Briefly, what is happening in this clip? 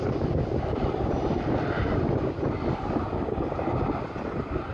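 Low, steady rumble of the passing ferry Diagoras's engines, mixed with gusty wind buffeting the microphone.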